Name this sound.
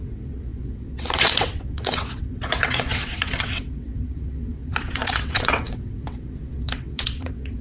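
plastic wrapper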